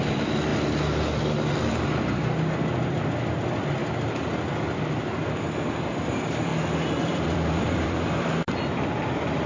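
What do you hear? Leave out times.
Concrete pump truck running under load as it pushes concrete through the delivery hose: a steady, loud mechanical noise with the engine note swelling a few times.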